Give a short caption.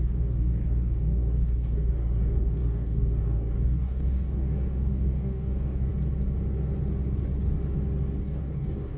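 Car driving, heard from inside the cabin.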